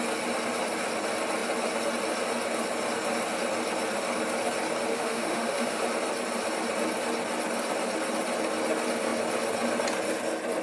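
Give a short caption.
Sieg SC3 mini lathe running, its motor and gearing making a steady whine as it spins a four-jaw chuck.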